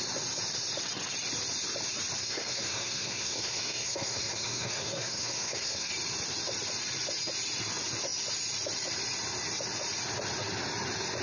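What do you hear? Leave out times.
Open freight wagons (gondola cars) of a long train rolling past close by: a steady rush of steel wheels on rail, with frequent small clicks and knocks from the wheels and couplings.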